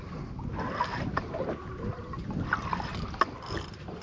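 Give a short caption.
Outdoor boat ambience: wind buffeting the microphone over a low rumble, with scattered light knocks and clicks.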